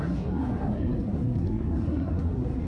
Soundscapes > Indoors
A recording at a London underground station.